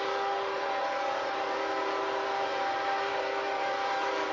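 Approaching locomotive's air horn sounding one long blast, a steady chord of several notes that cuts off near the end.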